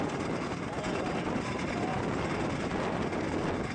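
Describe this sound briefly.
Antique tractor engines running steadily, with indistinct voices underneath.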